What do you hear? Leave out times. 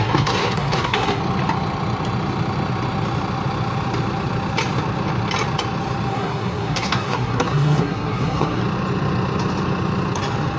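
John Deere 6115M tractor engine running steadily, powering the hydraulic crane of a timber trailer, with scattered knocks and clunks from logs being gripped and loaded.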